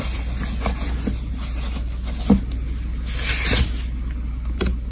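Gloved hands handling watches in a padded watch box: faint rustling of cloth gloves against the cushions, with a few small clicks, the sharpest about two and a half seconds in.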